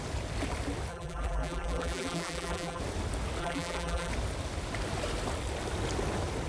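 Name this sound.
waves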